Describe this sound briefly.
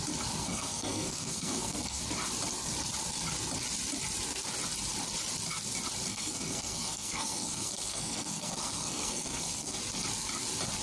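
Chopped onion and minced garlic frying with a steady sizzle in oil in a nonstick pan as they are stirred.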